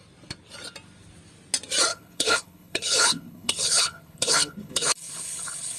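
Flat metal spatula scraping curry out of a black iron kadai into a metal bowl: about seven quick scrapes of metal on metal. Near the end it changes abruptly to the steady sizzle of prawns frying in the kadai.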